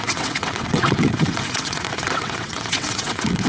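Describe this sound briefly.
Live fish flapping and splashing in a little water in a plastic bucket: irregular wet slaps and patters.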